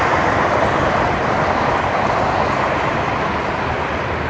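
Steady rush of passing vehicles, slowly fading away.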